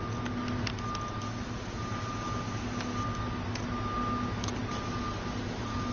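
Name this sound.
reversing alarm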